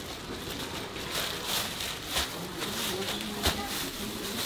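Thin plastic crinkling and rustling as clear plastic food-prep gloves handle a plastic bag, with one sharp click about three-quarters of the way through.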